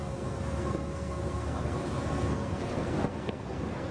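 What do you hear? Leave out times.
Mercedes-Benz O-500UA articulated bus's diesel engine heard from inside the rear section while driving: a steady rumble with a whine that slowly rises in pitch, cuts out and comes back several times.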